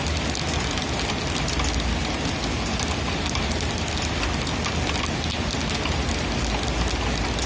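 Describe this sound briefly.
Steady rain falling, a dense, even spatter of small drop ticks with no let-up.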